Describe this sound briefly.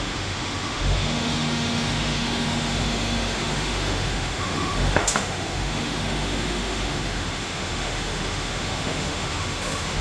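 Steady mechanical hum of workshop machinery.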